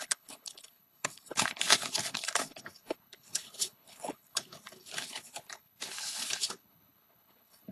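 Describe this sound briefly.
Paper trading-card pack wrapper being torn open and crinkled in irregular crackling bursts.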